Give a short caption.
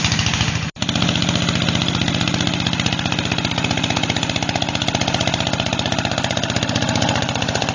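Two-wheel walking tractor's single-cylinder diesel engine running loud under load as it pulls a disc plough, with a rapid, hard-popping exhaust beat.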